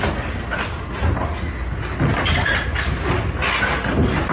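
Spiral twisted latex balloons rubbing and squeaking against one another as they are carried in a bunch, in irregular scrapes with a sharper squeak near the end.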